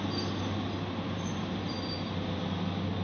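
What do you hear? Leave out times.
Steady low drone of heavy diesel machinery on a coal-loading ship, swelling and easing in strength, with a rushing hiss over it.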